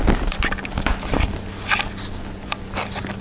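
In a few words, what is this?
plastic bag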